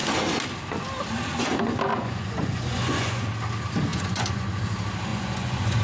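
Engine running steadily at low speed as a Pontiac Grand Am coupe creeps up onto a flatbed trailer, with a few short knocks and clunks along the way.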